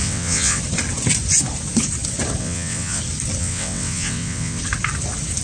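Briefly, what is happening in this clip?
Several cats chewing and crunching pieces of fish, an irregular scatter of small wet clicks and crunches.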